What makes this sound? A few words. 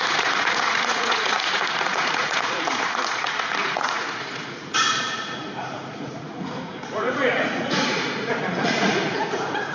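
weapon clash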